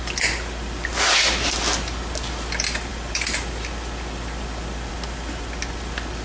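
Light clicks and small clatters of a hand vacuum brake-bleeding pump and wrench at a brake caliper's bleeder screw, with one short hiss about one and a half seconds in, as the tight bleeder screw is worked loose to let the fluid draw through.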